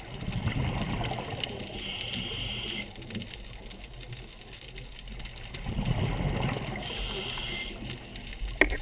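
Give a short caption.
Scuba diver breathing through a regulator underwater: four gurgling bursts of exhaled bubbles, each ending in a short hiss, with a few faint clicks in the quieter stretches between them.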